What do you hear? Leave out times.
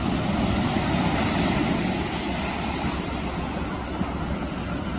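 Sea surf.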